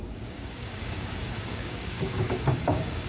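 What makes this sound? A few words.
frying food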